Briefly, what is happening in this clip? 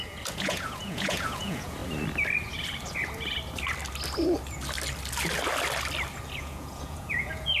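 Small birds chirping in short, repeated calls.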